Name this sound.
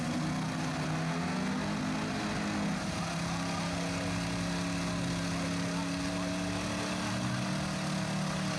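vehicle engine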